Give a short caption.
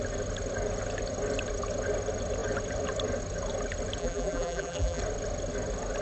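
Wild European rabbit lapping water from a pond's edge: faint, irregular small wet ticks over a steady low hum.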